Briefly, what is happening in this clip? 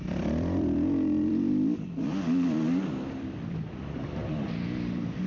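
Kawasaki KX250F four-stroke single-cylinder motocross engine under way, revving up and down through the corners as the throttle is backed off and opened again several times, with wind rushing over the helmet-mounted microphone.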